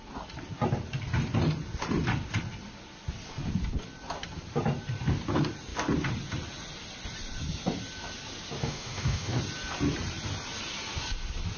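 Richpeace foldable N95 mask-making machine running: a string of irregular mechanical clunks and knocks from its moving parts, over a steady hiss.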